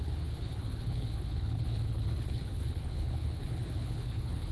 Nangan Township, Taiwan - On a yacht
Aboard yacht, Sound of the waves